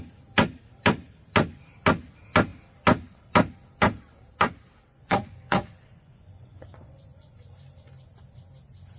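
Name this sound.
woodworking strikes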